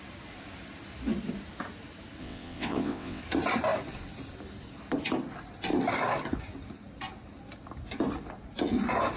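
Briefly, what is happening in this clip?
A perforated steel skimmer scraping and stirring beef and masala around a large stainless-steel pot, about ten strokes at uneven intervals, over a steady sizzle of frying. This is the bhuna stage, frying the meat in the spices before the water goes in for the pulao.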